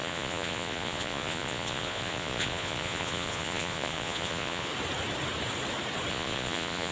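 Steady rushing of a river's water over rocks, an even hiss with no pitch, with a couple of faint clicks.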